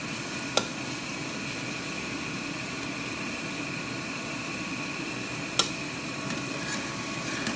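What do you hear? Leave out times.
Metal spatula clinking and scraping against a steel wok while stir-frying, about a dozen sharp irregular clinks over a steady background noise.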